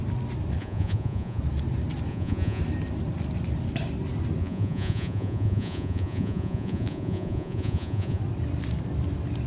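Three-strand rope being handled and its strands tucked by hand for a back splice: scattered faint rustles, creaks and small clicks of fibre against fibre and fingers. Under it runs a steady low rumble.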